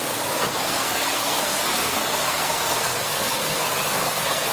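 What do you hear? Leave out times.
Heavy rain falling steadily, with a Stingray bowrider's engine running at low speed underneath.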